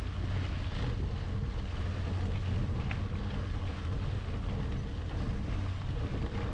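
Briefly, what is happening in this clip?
Wind rushing over the microphone as a mountain bike rides a dirt flow trail, a steady low rumble with the tyres rolling on dirt and a few light clicks and rattles.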